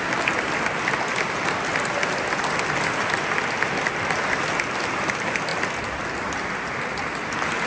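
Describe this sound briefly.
An audience applauding steadily, many hands clapping at once in a dense, unbroken stream.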